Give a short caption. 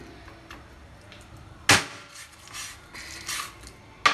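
Meat cleaver chopping raw chicken pieces on a cutting board.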